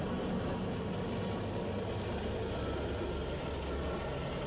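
Norfolk Southern freight train rolling through a grade crossing: a steady rumble and clatter of wheels on rail, with a deeper rumble swelling about midway as a locomotive goes by.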